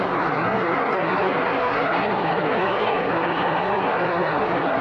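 Engines of a four-engine Airbus A340 airliner running as the jet moves along the runway: a steady, even jet rush that grows a little louder about half a second in and then holds.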